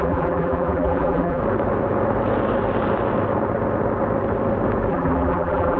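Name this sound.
rumble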